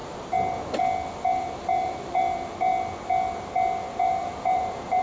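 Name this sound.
level crossing bell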